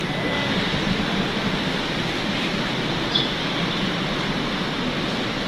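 Steady, even background hiss of outdoor ambience, with no distinct knocks, strokes or voices standing out.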